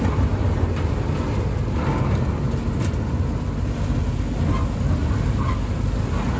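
Lamborghini R1.55 DT tractor running under load while driving a Taarup forage harvester that cuts grass and blows it up its spout into a trailer: a steady mechanical noise with a low rumble and a few faint clicks.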